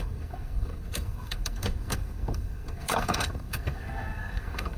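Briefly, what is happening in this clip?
Scattered clicks, taps and rattles of plastic dashboard trim and wiring being handled and pried as a car's dashboard is taken out.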